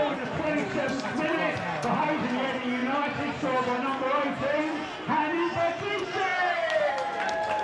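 Indistinct voices talking and calling over one another throughout, with no clear words: football-ground crowd and players' voices, with a few sharp knocks near the end.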